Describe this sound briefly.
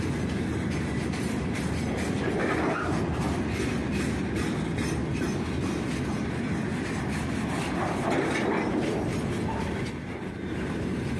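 Freight train's open gondola wagons rolling past close by.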